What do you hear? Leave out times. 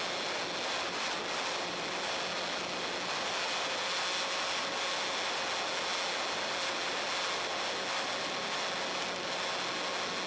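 Electric motor and propeller of a radio-controlled model plane running steadily in flight, a steady whine over rushing air noise, picked up by a camera mounted on the plane.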